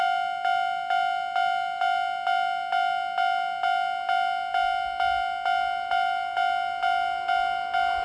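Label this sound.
crossing bell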